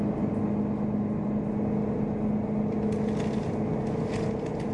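City bus cruising at steady speed, heard from inside the passenger cabin: a steady engine and drivetrain drone with a constant humming tone. From about three seconds in there are a few short clicks and rattles.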